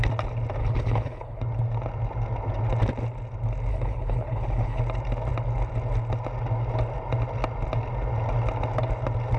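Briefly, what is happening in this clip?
Steady wind and road rumble picked up by a handlebar-mounted GoPro Hero 4 on a bicycle rolling over a concrete path.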